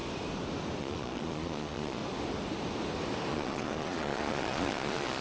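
Surf breaking and washing up a sandy beach, with wind on the microphone; the wash swells a little near the end.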